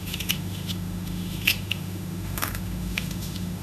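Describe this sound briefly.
Fingernails picking at and peeling the protective backing paper off an adhesive sand-painting sheet: scattered faint paper clicks and crackles, with a couple of sharper clicks, over a steady low hum.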